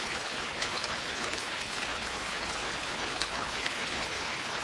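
Steady rain falling: an even hiss with scattered ticks of single drops striking.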